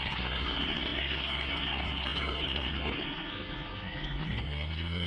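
Jeep Cherokee's engine pulling the off-roader slowly up a muddy gully, its note easing off about half a second in and revving up again near the end.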